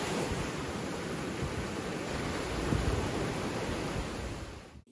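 Small waves breaking and washing up a sandy beach, a steady surf noise with a low rumble of wind on the microphone, swelling briefly about three seconds in. It cuts off suddenly near the end.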